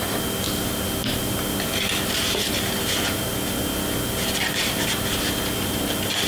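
Hands handling a folded cardstock piece, with soft, brief rustles and scrapes of paper as a glued tab is pressed into place, and one sharp tap about half a second in.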